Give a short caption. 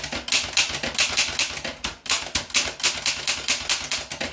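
Imperial Good Companion portable manual typewriter being typed on.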